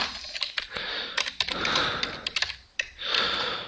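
Computer keyboard typing: a run of quiet, irregular key clicks as a short line of code is keyed in.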